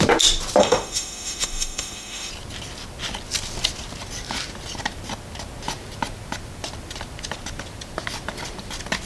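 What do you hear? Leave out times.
A wooden stir stick stirring thinned polyurethane paint in a plastic mixing cup: faint, irregular ticks and scrapes as the stick knocks the cup.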